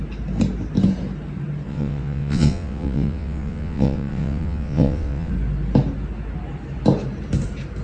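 Sharp metallic clicks, about one a second, as needle-nose pliers pry a wire retaining ring out of the rusty cast-iron base of a hydraulic jack, the steel ring snapping against the housing and ram as it is worked free.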